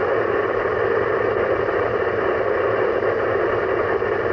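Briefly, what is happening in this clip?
Yaesu FT-710 HF transceiver's speaker putting out steady static and hiss on the 10-metre band, with faint steady tones running through it: interference the owner puts down to his solar inverter.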